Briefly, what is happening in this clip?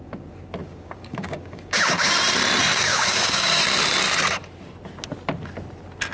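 Power tool spinning down the two mounting bolts of a vapor canister purge solenoid valve.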